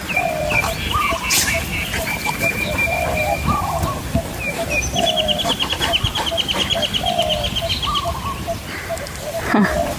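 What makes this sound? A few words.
birds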